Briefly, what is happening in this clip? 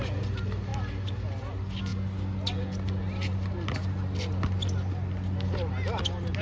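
A basketball being dribbled on an outdoor hard court, with repeated sharp bounces, under players' voices and a steady low hum.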